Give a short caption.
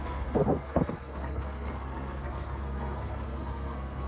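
Heavy diesel earthmoving machinery running steadily with a deep low rumble.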